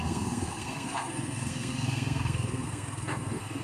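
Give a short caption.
Caterpillar 320D hydraulic excavator's diesel engine running steadily under load as the machine tears into brush and small trees, with rustling of the vegetation and a few sharp cracks of breaking branches.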